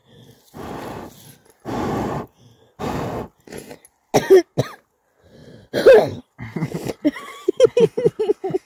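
A person blowing hard on a small fire in four long puffs, then coughing loudly twice, followed by a quick run of short vocal bursts near the end.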